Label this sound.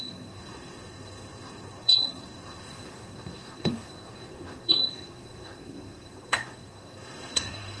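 induction hob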